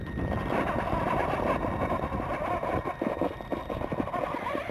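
Traxxas E-Maxx electric RC monster truck driving up a steep rock face. Its motors and drivetrain whine under load, with the tyres scrabbling on the rock, getting louder about a second in.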